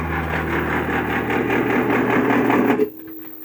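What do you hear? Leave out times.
Drain pump of an LG washer-dryer combo running with a loud, steady mechanical hum, louder than normal, which the owner hopes is only because the top panel is off.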